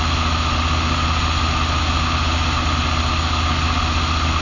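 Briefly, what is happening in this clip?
Super Petrel amphibian's engine and propeller drone steadily in flight, a low hum with a stack of steady tones.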